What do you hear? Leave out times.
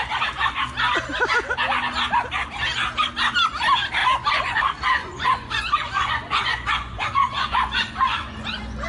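A group of puppies yipping and barking excitedly, many short high-pitched yips overlapping almost without a break.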